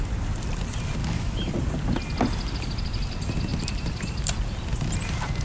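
Sounds from a fishing kayak on the water: a steady low rush of wind and water, with a sharp knock about two seconds in and a few lighter clicks, and short high chirps above.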